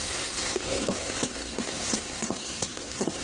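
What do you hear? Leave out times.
Sliced onions sizzling in hot oil in a metal kadai.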